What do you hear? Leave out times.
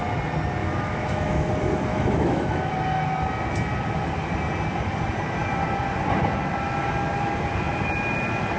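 Running sound of a Kintetsu 2800 series resistor-controlled electric train at fairly high speed, heard from inside the car.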